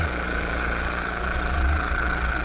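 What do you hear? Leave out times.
Superkart engine heard from on board, its pitch rising and falling as the kart accelerates down the straights and backs off for corners, over a heavy low rumble. A few sharp knocks cut through.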